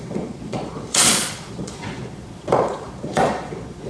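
A wolfdog crunching a hard collagen chew stick in its back teeth: sharp cracking as the stick breaks, loudest about a second in, with two more cracks near the end.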